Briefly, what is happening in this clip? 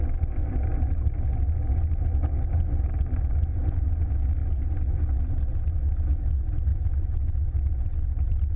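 Legal Eagle ultralight's engine and propeller running during landing and rollout, heard from a camera on the wing, with a heavy low rumble.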